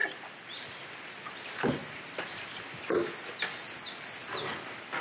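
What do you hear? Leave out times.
Wooden knocks and thumps from a barrel sauna's door and slatted wooden floor as it is opened and stepped into.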